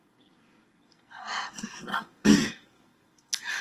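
A woman clearing her throat: a breathy rasp, then a short, sharp clear about two and a half seconds in, followed by a brief breath near the end.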